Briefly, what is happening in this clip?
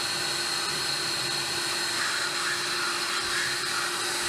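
Vacuum cleaner running steadily with a high whine as its hose nozzle sucks debris off a car's floor carpet.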